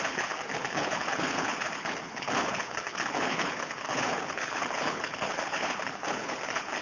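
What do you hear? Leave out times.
Street fireworks and firecrackers going off nonstop, a dense crackle of many small bangs overlapping into one continuous din.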